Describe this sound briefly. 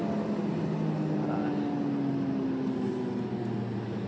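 Lamborghini's engine heard from inside the cabin, its note falling slowly as the revs drop, over a steady rush of road noise.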